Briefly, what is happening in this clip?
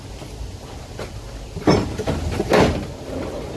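Ford 6.0 Power Stroke VGT turbocharger being struck with a hammer, about a dozen irregular thunks as a housing is knocked loose for removal.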